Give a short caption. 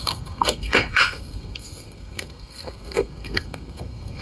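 Irregular clicks, taps and short sticky handling sounds of slime being mixed and plastic containers being handled, with a few louder sharp knocks.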